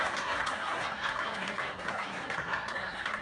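Audience laughing after a joke, the laughter dying down.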